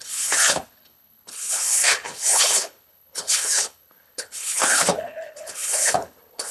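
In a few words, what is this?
squeegee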